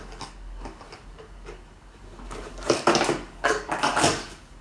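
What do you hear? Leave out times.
Makeup brushes and cosmetics being handled and sorted through: scattered light clicks and rattles.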